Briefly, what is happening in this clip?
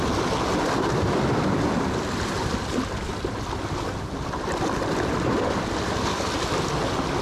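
Small sea waves breaking and washing against shoreline rocks.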